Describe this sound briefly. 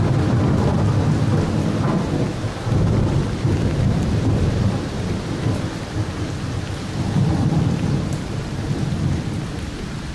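Heavy thunderstorm: steady heavy rain with repeated thunder.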